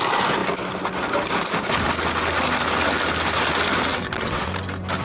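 Dry pasta pouring out of a cardboard box, rattling in the box and pattering into a pot of boiling water in a rapid run of small clicks.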